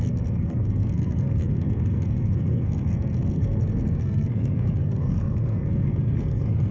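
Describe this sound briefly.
Airbus A320 on its take-off roll, heard from a cabin window seat over the wing: the jet engines at take-off power make a loud, steady rumble with a steady tone above it.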